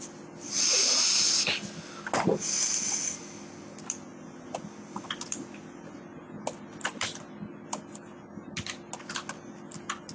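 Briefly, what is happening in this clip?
Sparse, irregular computer keyboard keystrokes and mouse clicks over a faint steady hum.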